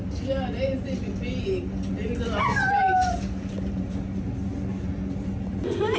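Voices in the background over a steady low hum. About two and a half seconds in comes the loudest sound, a call that falls steeply in pitch and lasts about a second.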